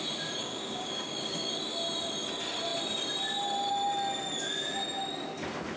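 R142A subway train braking into a station, heard from inside the car: a steady high-pitched squeal over the running rumble, which stops near the end as the train slows almost to a halt.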